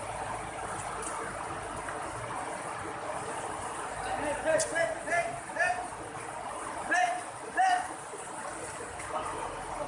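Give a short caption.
River water running steadily over rocks in shallow rapids. People's voices break in briefly.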